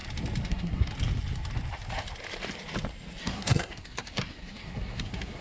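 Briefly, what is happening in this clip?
Wind buffeting the microphone over the rumble and rattle of a mountain bike riding a rough trail.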